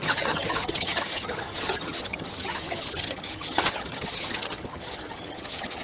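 Aerosol spray paint can hissing in repeated short bursts as black paint is sprayed onto the fan.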